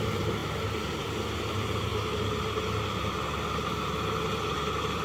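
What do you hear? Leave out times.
Kubota M6040SU tractor's diesel engine running steadily under load as it drives a rear rotary tiller through wet paddy mud.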